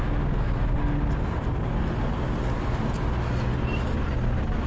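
Steady low rumble of a car's engine and road noise, an even hum with no sudden events.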